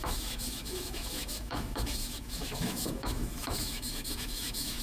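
Chalk writing on a chalkboard: faint scratching, broken by several short, sharp taps.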